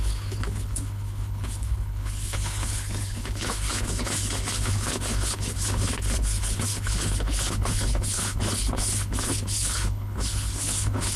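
Plastic pond liner crinkling and rustling as a hand rubs and handles it, in quick, irregular strokes that grow busier from about three and a half seconds in.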